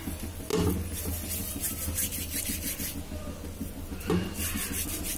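Hands rolling soft mawa dough between the palms into small sticks, a quiet rubbing. Two sharp knocks come about half a second in and again about four seconds in.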